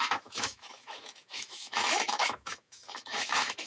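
Glossy photo paper rustling and rubbing as the rolled chip-bag wrapper is handled and its adhesive seam pressed shut, in a few short scrapes.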